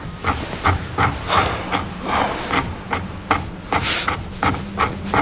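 Rhythmic rasping strokes, about three a second, like a daikon radish being grated: the 'strange noise' heard at night in the hospital ward.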